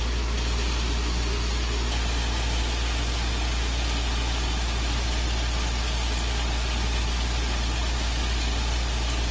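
A steady low hum with an even hiss over it, unchanging throughout.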